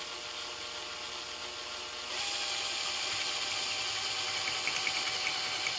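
Power drill with a small bit drilling out the solder-clogged lead hole in an alternator brush holder. The motor's whine gets louder about two seconds in and stops suddenly near the end.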